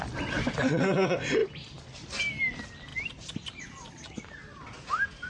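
Wild birds calling in forest: a few clear whistled notes that glide in pitch, one dipping then rising, another sweeping up sharply and holding near the end. A brief human voice sounds about a second in.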